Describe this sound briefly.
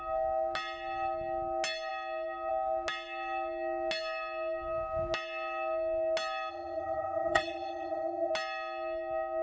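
A small hard-cast-iron church bell, tuned to e'', swung by hand with a rope. Its clapper strikes at a steady, even rate, and each stroke rings on under the next.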